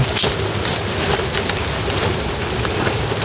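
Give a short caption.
Scattered cracks and scrapes of a stick being pushed and levered inside a hollow tree trunk to break into a bees' nest for honey.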